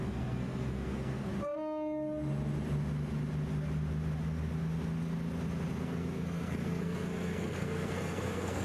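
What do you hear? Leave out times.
A train running through the station.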